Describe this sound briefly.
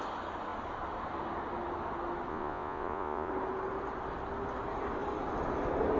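Road traffic at a city intersection: a steady rush of passing cars, with one vehicle's engine note slowly rising in pitch as it pulls away and passes close.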